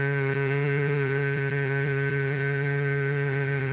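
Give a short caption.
Sky Surfer RC plane's electric motor and propeller heard from on board, droning steadily at cruise.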